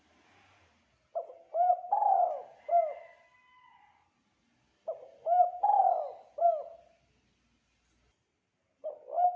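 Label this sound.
dove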